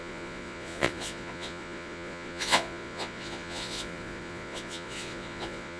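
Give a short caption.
Sharp clicks and light taps of coloured pencils being put down and picked up during a colour change.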